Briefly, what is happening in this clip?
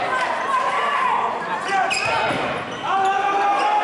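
Volleyball rally in a gym: several sharp smacks of the ball being served and played, over a crowd of spectators shouting and cheering.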